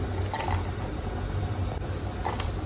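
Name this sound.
mixer jar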